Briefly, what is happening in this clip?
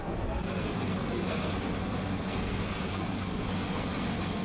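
A small river boat's engine running steadily as the boat travels.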